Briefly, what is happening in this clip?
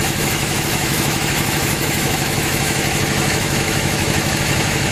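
Band sawmill ripping lengthwise through a large teak log: the machine and blade run in the cut with a steady, even drone that does not change.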